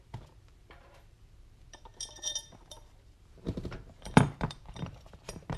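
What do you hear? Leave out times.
Irregular knocks and clicks of a black metal backrest mounting bracket being handled and pressed into place against a motorcycle's plastic seat pan.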